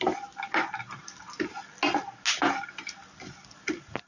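Wooden spatula scraping and tapping against a non-stick pan, stirring chopped cashews and almonds frying in ghee, in irregular strokes about twice a second. The sound cuts off abruptly near the end.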